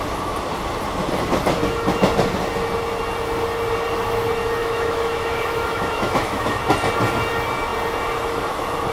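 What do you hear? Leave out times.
Express passenger train running at speed, heard from the open coach doorway: a steady rumble of wheels on rail with clickety-clack over the joints.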